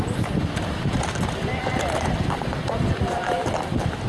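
Horse's hooves beating on grass turf as it moves around the dressage arena, a run of short, irregular thuds.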